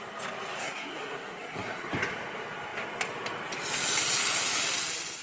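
Food-stall background noise with scattered clicks and clatter, then a louder hiss for about two seconds that fades out to silence.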